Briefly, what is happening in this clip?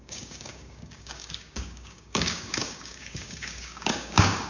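Cardboard mattress box being handled and unpacked: a run of separate thumps and scuffs.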